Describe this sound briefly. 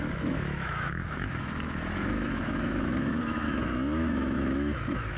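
Dirt bike engine running and revving up and down in repeated throttle blips.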